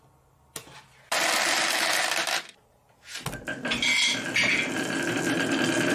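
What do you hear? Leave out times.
Dozens of glass marbles rolling and clattering down wavy grooved wooden tracks and tumbling into a toy truck's bin, a dense rattle of many small clicks. It comes in bursts.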